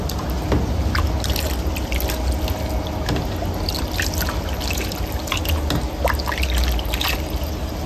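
Dark soy sauce braising liquid bubbling in a pot around a whole chicken, with scattered small pops over a steady low rumble.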